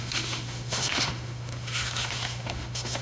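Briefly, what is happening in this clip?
Pages of an old paperback book being handled and turned.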